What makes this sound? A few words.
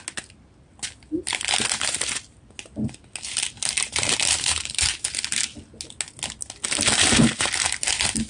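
plastic bag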